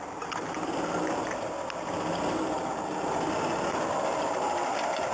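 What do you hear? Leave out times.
Golf cart driving up and past close by, its motor running with rattles and clicks, getting louder as it comes near.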